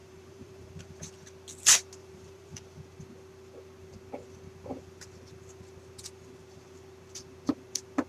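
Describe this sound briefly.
Hands handling a feather and glue over a scrapbook page.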